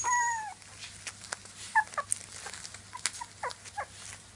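Three-week-old miniature dachshund puppies squeaking: one longer whine just after the start, then a few faint short squeaks. Light clicks come from their paws scratching on a puppy pad.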